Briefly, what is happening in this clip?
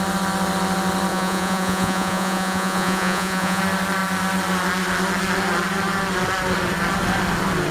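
Quadcopter's four electric motors and propellers droning steadily in flight.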